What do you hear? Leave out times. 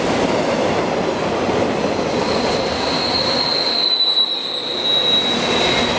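CSX freight train of autorack cars rolling past close by: a steady rumble of wheels on rail.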